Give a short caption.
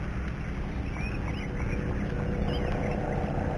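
Low wind rumble on the microphone.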